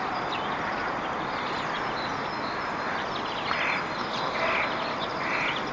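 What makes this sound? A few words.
crow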